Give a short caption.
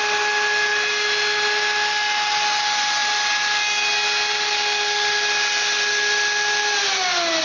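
Handheld D-handle router switched on, spinning up fast to a steady high whine as it cuts a profile along a board's edge.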